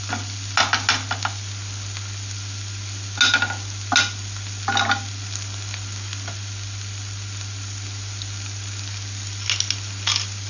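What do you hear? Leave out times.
Chopped onion and tomato frying in a black metal frying pan with a low sizzle, while a spatula scrapes and taps against the pan now and then. A steady low hum runs underneath.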